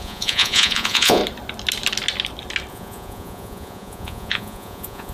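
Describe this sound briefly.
Metal pizza-cutter wheel rolling through chilled chocolate cookie dough on parchment paper.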